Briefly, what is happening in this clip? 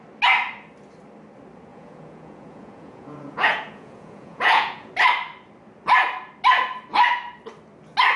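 Shetland sheepdog puppy barking in short, sharp yaps at a cat in play.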